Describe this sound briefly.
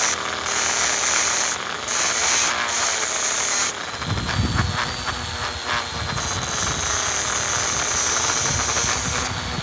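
Handheld rotary tool running at high speed, its whine dipping and rising a little as an abrasive polishing point grinds on a white copper ring.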